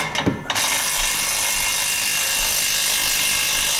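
Impact gun running continuously for about three and a half seconds, driving a muffler clamp nut tight on a Corvette C7 exhaust, after a few short clicks of the tool being set on the nut.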